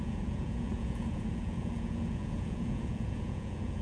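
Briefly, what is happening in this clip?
Steady engine hum and tyre noise on a wet road, heard from inside a moving vehicle.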